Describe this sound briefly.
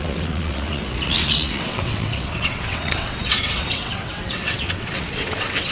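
Birds chirping now and then over a steady outdoor background, with faint rustling of hands working loose garden soil.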